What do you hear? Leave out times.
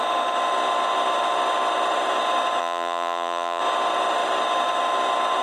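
Model Class 56 diesel locomotive's DCC sound decoder playing the engine at idle through its small slab speaker: a steady hum with no deep low end.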